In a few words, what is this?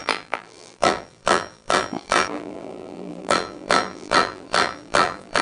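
hammer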